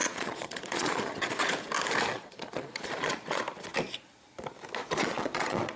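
Cardboard model-train box with a clear plastic window being opened and handled by hand: rustling, scraping and irregular clicks of card and plastic.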